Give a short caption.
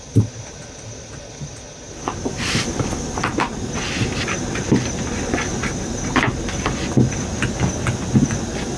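Insects chirring in a steady, high-pitched drone, with scattered light clicks and knocks of things being handled.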